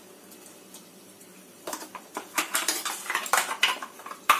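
A metal spoon scraping and knocking inside a stainless-steel mixer-grinder jar as mashed banana paste is scraped out into a steel bowl. After a quiet first two seconds, a quick run of clinks and scrapes begins.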